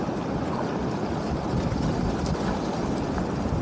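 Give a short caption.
Shallow muddy water rushing along a canal, with wind buffeting the microphone.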